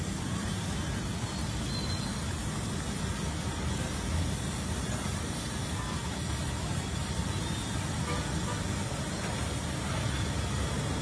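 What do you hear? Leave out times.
Steady street traffic rumble.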